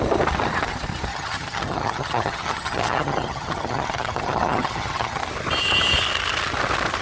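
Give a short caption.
Wind buffeting the phone microphone and the rumble of engines and tyres while riding a motorbike through city traffic, with three short horn honks.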